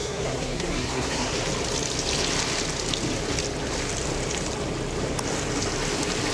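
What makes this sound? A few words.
wind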